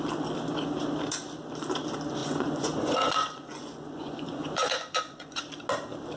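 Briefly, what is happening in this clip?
A person eating at a table: chewing, with scattered sharp clicks and clinks of cutlery and dishes over a steady low hum.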